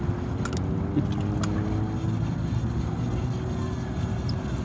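A distant engine drone whose pitch slowly falls, over a steady background hiss, with a few faint clicks.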